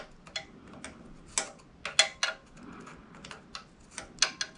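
Irregular light clicks and taps of small metal hand tools and parts being handled, about a dozen scattered sharp ticks.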